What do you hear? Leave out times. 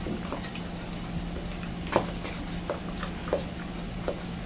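Eating sounds from fried chicken being picked apart by hand and chewed, with scattered small wet clicks and taps. A steady low hum runs underneath.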